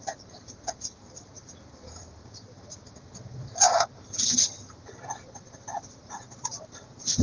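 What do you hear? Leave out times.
Fine-tip overhead-projector marker drawing on paper: faint, short scratchy pen strokes.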